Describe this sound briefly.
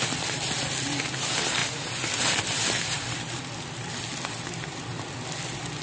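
Plastic bubble wrap crinkling and crackling as it is handled and pulled off a beaded bracelet.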